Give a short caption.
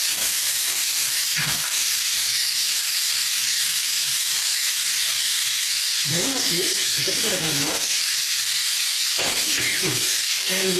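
Vegetables sizzling steadily as they fry in hot oil in a pan, stirred with a spatula now and then. A low voice is heard in short stretches over the sizzle.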